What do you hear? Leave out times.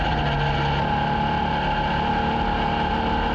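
Formula Vee race car's air-cooled Volkswagen flat-four engine running hard at high revs.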